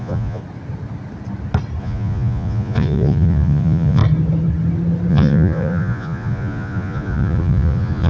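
A basketball bouncing on an outdoor court: six sharp bounces, about one every second or so, with a pause in the middle. A car engine runs in the background and grows louder near the end.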